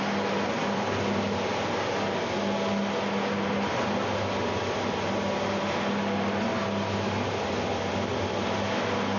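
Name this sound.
floor scrubber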